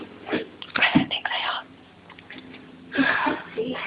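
Hushed whispering voices in short, breathy bursts, with pauses between.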